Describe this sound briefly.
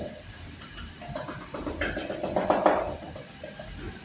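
Whiteboard marker scratching and squeaking across the board in a few short strokes as lines are drawn.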